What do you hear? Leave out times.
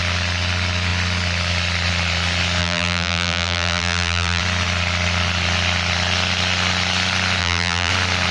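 New Holland TS6.125 tractor's diesel engine running steadily under load as it works a field in high-range first gear.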